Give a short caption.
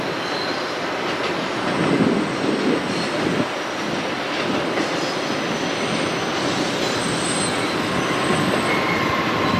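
Double-stack intermodal freight train's cars rolling steadily through a curve, the steel wheels squealing against the rail in thin high tones over the rumble of the train.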